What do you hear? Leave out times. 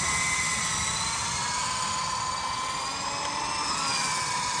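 Toy remote-control coaxial helicopter's electric motor and rotors whining, the pitch rising and falling with the throttle as it hovers just off the ground.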